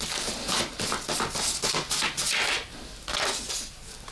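Tarot cards being handled: a scatter of soft taps and rustles as cards are drawn and laid down.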